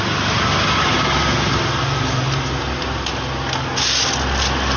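Sharp air cooler's fan running with a steady hum and rush of air, a plastic bag stirring in its airflow. Between about three and five seconds in, the bag crinkles louder as a hand grabs it.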